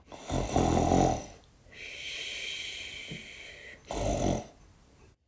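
A person imitating snoring: a short rasping snore, a long whistling breath out, then a second snore.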